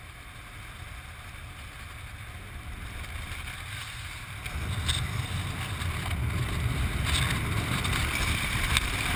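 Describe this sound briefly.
Wind rushing over the camera's microphone as a skydiver flies an open parachute.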